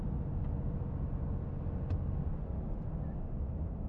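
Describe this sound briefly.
Volvo FH truck cruising at about 70 km/h, heard inside the cab: a steady engine drone and road noise, with a few faint clicks.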